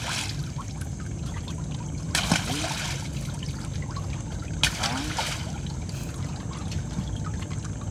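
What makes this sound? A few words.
water splashing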